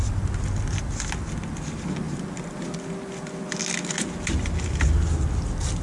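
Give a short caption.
Clicks and rattles of wiring, connectors and plastic split loom being handled in a truck's engine bay, over an uneven low rumble.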